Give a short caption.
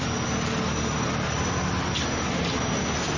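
A vehicle engine running near the workshop.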